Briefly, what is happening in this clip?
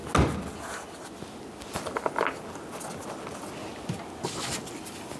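Hands fitting plastic trim hooks to a car's cargo-area side panel and snugging their mounting bolts with a small hand ratchet. Scattered knocks and taps.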